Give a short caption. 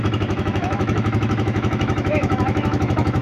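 Fishing boat's engine running steadily while the boat travels slowly.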